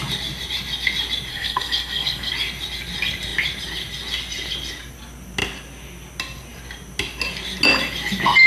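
Metal spoon stirring unflavoured gelatine into water in a ceramic bowl to dissolve it, scraping against the bowl. The stirring goes quieter in the middle with a few light clicks, then a sharp, ringing clink of the spoon on the bowl near the end.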